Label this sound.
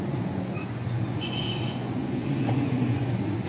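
road traffic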